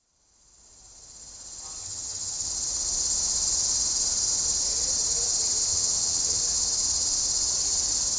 Soundscapes > Nature
Cicacas W Power Tool
Field Recording of a Cicada in a Suburb
Bug, Cicada, Day, Natural, Nature, Recording, Summer